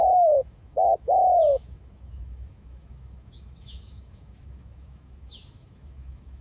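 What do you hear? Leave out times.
Spotted dove cooing.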